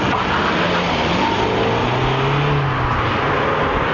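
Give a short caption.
Modified cars accelerating hard away one after another, engines revving up through the gears with a drop in pitch at each change, again and again.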